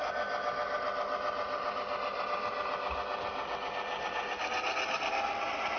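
Athearn HO-scale GP7 diesel model's Tsunami2 sound decoder playing a steady diesel engine running sound through its small onboard speaker, over the fast rolling clatter of model hopper cars on the track.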